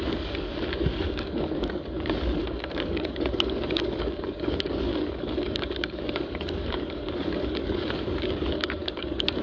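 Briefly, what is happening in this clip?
Motorcycle riding at road speed on a wet highway in rain: a steady mix of wind, engine drone and tyre hiss on the wet road, with scattered small ticks of raindrops hitting the camera.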